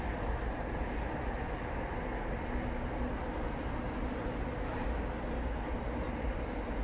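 Rinkai Line commuter train running, heard from inside the passenger car: a steady, even rumble of running noise, heaviest in the low range.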